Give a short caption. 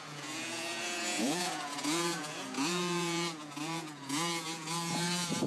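KTM 50 mini motocross bike's small two-stroke engine being ridden hard, its pitch climbing and dropping in steps as the throttle opens and closes.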